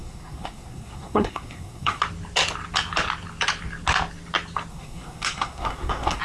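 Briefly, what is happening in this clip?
Irregular small plastic clicks and taps from handling a remote-control monster truck and its controller while batteries are fitted.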